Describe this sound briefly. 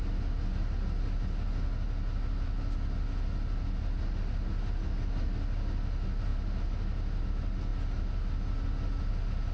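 A running engine's steady, loud low drone.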